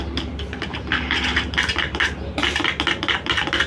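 A plastic toy spoon stirring and tapping inside a small plastic toy pot: rapid, irregular light clicks, several a second, getting busier after about two and a half seconds.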